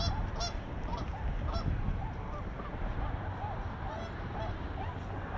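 A flock of swans calling on open water: many short calls that rise and fall in pitch, overlapping one another throughout, over a low steady rumble.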